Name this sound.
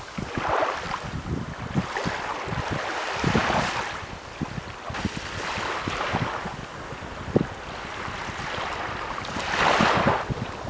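waves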